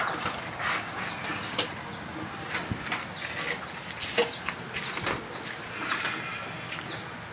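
Rural ambience: a steady high insect drone under many short bird chirps, with a few brief knocks.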